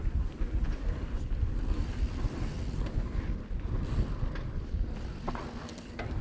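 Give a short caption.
Mountain bike riding down a dirt trail, heard from a camera on the rider's chest: a continuous low rumble of wind on the microphone and tyres on dirt, with scattered clicks and rattles from the bike.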